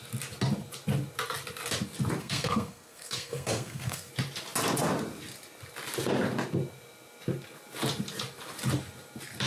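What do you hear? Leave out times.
Kittens playing around a cloth curtain and a sisal cat tree: irregular scuffles, thumps and rustles of paws, claws and fabric.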